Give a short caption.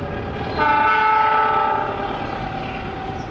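Multi-tone air horn of a CC 206 diesel-electric locomotive hauling the Argo Parahyangan, sounded in long, nearly unbroken chords as the train approaches.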